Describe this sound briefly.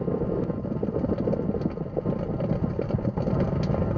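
Tornado winds blasting a ground probe's microphone: a loud, unbroken rush with many quick ticks of rain and debris striking the probe.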